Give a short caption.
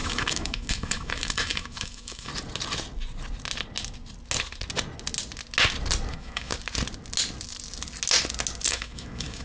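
Crinkling and tearing of the clear plastic packaging on a lollipop-and-sherbet-powder candy cup as it is picked open by hand: scattered crackles and clicks.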